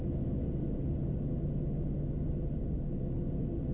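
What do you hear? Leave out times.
Cabin noise of a Boeing 737-700 airliner taxiing, heard from a window seat beside the wing: its CFM56-7B turbofan engines running at taxi power, a steady low rumble with a steady hum through it.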